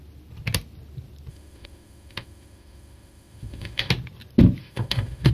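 Plastic clicks as a laptop memory module is pressed into its slot, then a run of knocks and clatter as the laptop is turned over and set down on the table, the loudest knock about four and a half seconds in.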